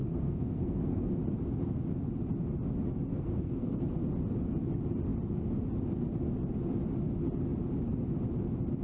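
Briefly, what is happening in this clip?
Steady low rush of river water pouring over Brooks Falls, an even rumble that doesn't change.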